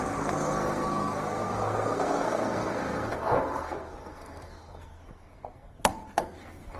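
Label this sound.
power drill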